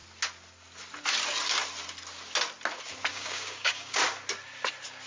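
Footsteps on a hard floor of someone walking through a house: irregular knocks and scuffs, with a brief scraping rustle about a second in and the loudest knock about four seconds in.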